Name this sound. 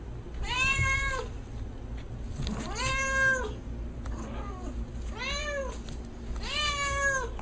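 cat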